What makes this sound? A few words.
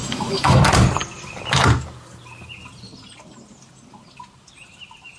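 door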